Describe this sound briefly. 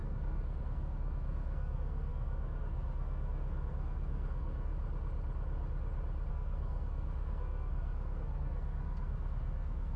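Piston engine of a two-seat light aircraft idling steadily with the propeller turning, a constant low drone with a fast even pulse and no change in speed.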